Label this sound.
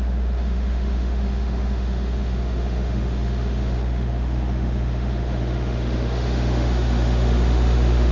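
ice cream truck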